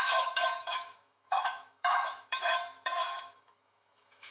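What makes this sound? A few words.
frying pan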